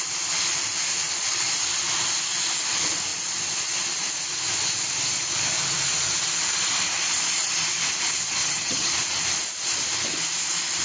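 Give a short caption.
Oxy-fuel cutting torch cutting a circle through thick steel plate: a steady, even hiss of the flame and cutting-oxygen jet.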